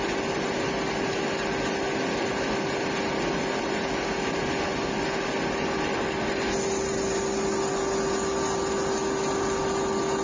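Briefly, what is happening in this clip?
Laser cutter's fume-extraction ventilation fan running steadily, a loud rushing hiss with a steady hum, while the machine engraves plywood.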